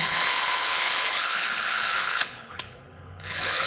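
Ryobi BID-1226 12 V cordless impact driver running free without load, its motor whining steadily. The pitch steps up about a second in as the trigger is pressed further; the tool stops a little past halfway and then spins up again about a second later.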